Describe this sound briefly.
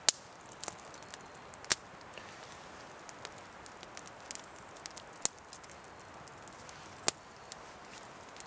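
Wood campfire burning with irregular crackles and sharp pops over a steady hiss; several louder pops stand out.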